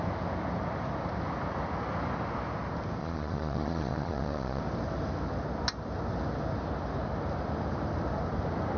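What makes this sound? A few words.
ambient noise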